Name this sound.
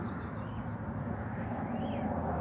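bird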